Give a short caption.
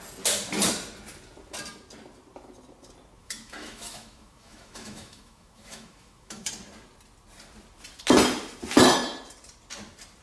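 Thin aluminium fins being bent and torn off the copper pipe of a baseboard heater element. Irregular bursts of metallic crinkling, scraping and clinking.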